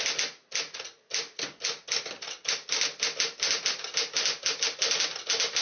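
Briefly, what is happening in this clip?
1959 Smith-Corona Electra 12 wide-carriage portable electric typewriter being typed on: a fast run of key strikes, broken by brief pauses a few times, over a steady hum.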